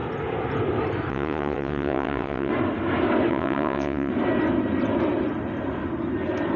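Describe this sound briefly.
A steady low engine drone, with people talking in the background.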